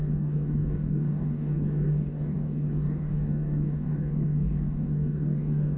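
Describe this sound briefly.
Cabin noise of a Boeing 737-700 taxiing, with its CFM56-7B engines at idle: a steady drone with a strong low hum and a rumble underneath.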